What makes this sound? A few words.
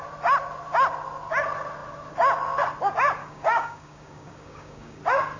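dog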